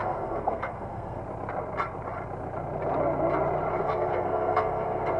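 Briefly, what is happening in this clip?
Universal DT445 tractor's three-cylinder diesel engine running under load while pulling a disc harrow through tilled soil, with clattering and knocks from the harrow's discs and frame.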